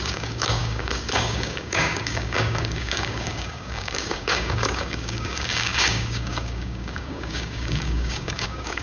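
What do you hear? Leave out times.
Hands squeezing and stretching a large glittery slime, its sticky surface giving off quick crackling, popping clicks.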